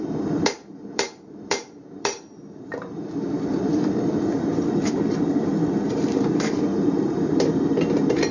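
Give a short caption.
Hand hammer striking a hot round steel bar held in a spring fuller on the anvil, fullering a neck into it. Sharp, ringing blows come in quick runs of three or four, with a steady low rushing noise under most of it that drops away during the clearest runs.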